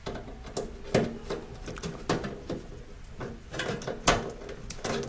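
Small screws being driven by hand with a screwdriver into a PC motherboard's standoffs: irregular light clicks and taps of the screwdriver and screws against the board and the metal case.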